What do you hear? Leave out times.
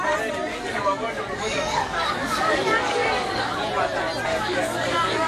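A crowd chattering: many voices talking and calling out at once and overlapping, with no single clear speaker.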